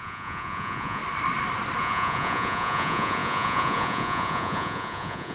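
Royal Mail Class 325 electric multiple unit passing on the line, its running noise swelling to a peak midway and fading as it goes by, with wind on the microphone.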